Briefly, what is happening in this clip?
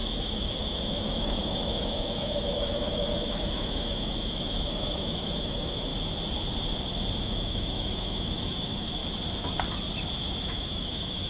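Steady, high-pitched trilling of crickets, unchanging throughout.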